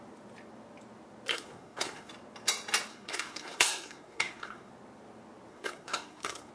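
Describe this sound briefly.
Wooden pestle pounding chili peppers and garlic in a clay mortar.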